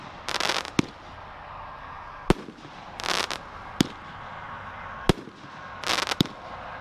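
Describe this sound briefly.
Grand Patriot 'Forbidden Fruit' 500-gram firework cake firing shot after shot.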